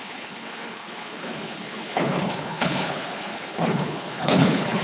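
Synchronized divers on 3 m springboards: the boards thud and rattle under their hurdle and takeoff, then a loud splash as they enter the water, over a steady hiss of pool-hall noise.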